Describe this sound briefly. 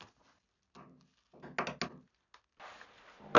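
Irregular knocks, thuds and rustles of a sheet of foil-faced bubble insulation being unrolled, handled and fixed up against a wall.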